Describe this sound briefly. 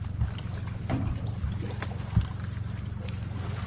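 A boat motor idling with a steady low hum, with a few short knocks and splashes as a catfish is handled at the boat's side.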